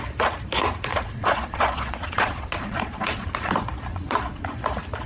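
Foamy slime base of white glue, shaving cream and foaming hand soap being stirred fast in a plastic bowl: a quick, irregular run of soft wet clicks and squelches, a few a second. The mixture is not yet activated.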